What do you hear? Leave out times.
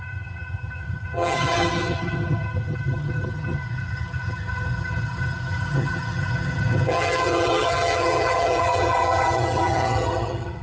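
Grade-crossing bell ringing steadily while an approaching freight train's diesel locomotive sounds its multi-note air horn for the crossing.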